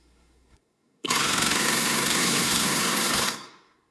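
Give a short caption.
Pneumatic rivet gun hammering round-head rivets into aluminium sheet against a bucking bar, in three bursts.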